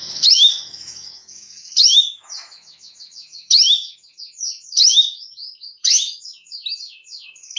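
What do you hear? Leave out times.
Domestic canary singing.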